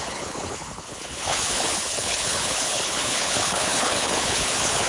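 Ocean surf breaking and washing up a sandy beach. A wave crashes in about one and a half seconds in, and the wash swells louder a couple of seconds later.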